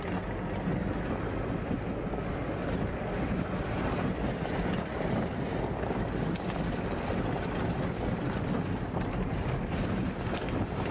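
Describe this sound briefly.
Gusty wind buffeting the camera's microphone.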